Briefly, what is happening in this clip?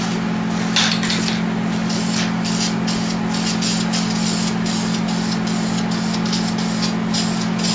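Aerosol spray-paint can hissing in short bursts with brief pauses as black paint goes onto engine cylinder heads; the can is close to empty.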